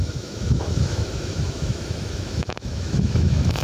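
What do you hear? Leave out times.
Heavy wind buffeting the microphone of a moving motorcycle, with the old Honda CB150R's single-cylinder engine and road noise running underneath.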